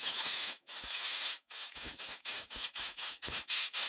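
Compressed-air blow gun hissing as it blows dirt out of a small engine's carburettor parts: two longer blasts, then a quick run of short bursts.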